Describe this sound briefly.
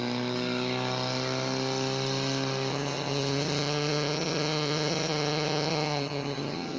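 Portable fire pump's engine idling.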